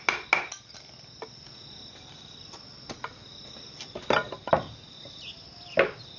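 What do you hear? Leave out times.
Hand hammering on wood: quick runs of four to six blows with a short ringing note, and some single strikes between them. Insects drone steadily and high-pitched underneath.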